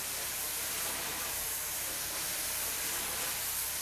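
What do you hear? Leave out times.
Pressure-washer wand blasting water against a ribbed concrete wall: a loud, steady hiss of spray, with a low steady hum underneath.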